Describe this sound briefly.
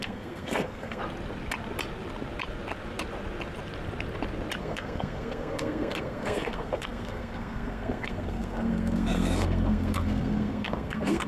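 Close-up chewing and biting of curry and rice.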